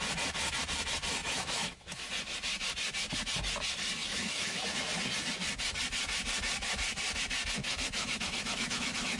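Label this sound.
scrubbing brush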